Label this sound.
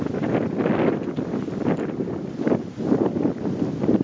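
wind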